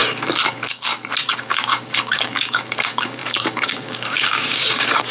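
Close-up crunching and chewing as a person bites into crispy glazed fried chicken, with many sharp crackles of the breading. Near the end comes a loud breathy rush of air.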